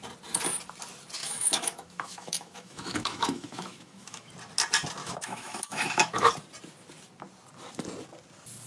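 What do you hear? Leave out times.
Metal clinks and clicks of a ratchet and spanner working the nuts on an old motorcycle's wheel hub and axle, in irregular bursts.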